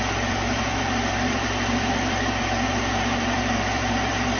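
Steady low hum with a faint even hiss: room tone, with no distinct event.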